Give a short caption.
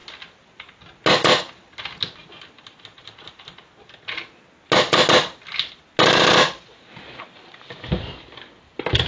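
Irregular clicks, clacks and knocks of an airsoft M4 rifle being handled and taken apart on a tabletop, with parts clicking against each other and the receiver knocking on the table. There are several louder clunks among the lighter clicks.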